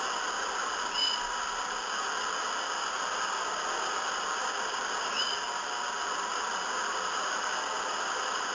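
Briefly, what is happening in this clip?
Hair dryer running continuously with a steady, even blowing noise.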